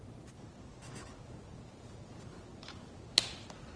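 Felt-tip marker faintly scratching across paper in a few short strokes as a name is written, then a sharp click a little after three seconds in and a knock at the very end.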